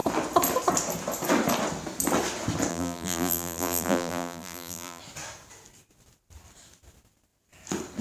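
Kerry Blue Terrier making playful dog noises in short, irregular bursts while playing with a deflated balloon, going quiet for about two seconds a little past the middle before starting up again.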